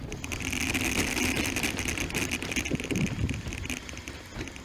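Touring bicycle with a trailer riding along a rough track: a steady rumble of tyres with many clicks and rattles, and wind buffeting the microphone, easing off near the end.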